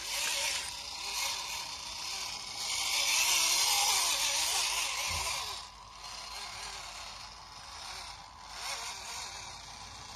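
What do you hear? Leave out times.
Small electric motor and gearbox of a radio-controlled scale model Opel Blitz truck whining as it drives through long grass, with the grass swishing against the body and wheels.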